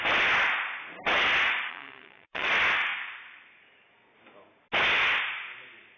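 .22 rimfire rifle fired six times at uneven intervals, each sharp crack trailing off in a long echoing decay; the first two shots come about half a second apart.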